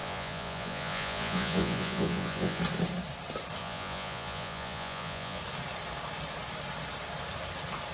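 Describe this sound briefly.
Food sizzling and frying in a hot pan over a steady low rumble.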